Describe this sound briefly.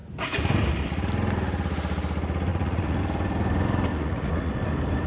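A couple of faint clicks.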